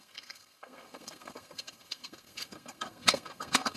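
Quick metallic clicks and scraping of a wrench and brass gas fitting being worked at the gas inlet on the back of a gas range. They start about a second in and grow louder and denser near the end.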